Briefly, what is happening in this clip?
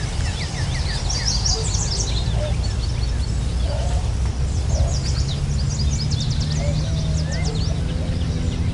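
Outdoor morning ambience.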